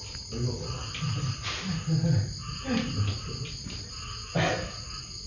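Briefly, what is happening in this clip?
Insects chirring in a steady, unbroken high-pitched drone.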